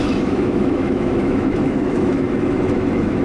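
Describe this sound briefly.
Steady drone of a small car's engine and tyres on the road, heard from inside the cabin while driving along.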